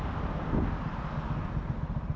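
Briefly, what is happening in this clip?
A vehicle's engine running steadily as it drives along, a continuous low rumble with a noisy haze above it.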